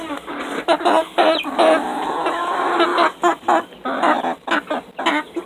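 A flock of hens clucking in many short calls, with one longer drawn-out call about two and a half seconds in. They are calling eagerly for the mealworms being handed out.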